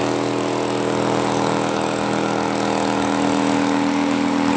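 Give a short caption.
Cordless Bosch jigsaw with a T313AW knife blade cutting through 2-inch green foam board insulation.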